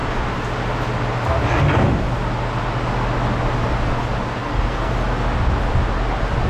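Steady shop background noise with a low, even hum, and one brief knock or scrape about two seconds in.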